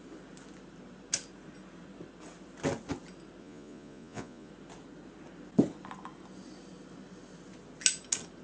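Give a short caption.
Scattered sharp clicks and clacks from handling a plastic bubble wand and bubble bottle and a Zippo lighter, over a faint steady hum.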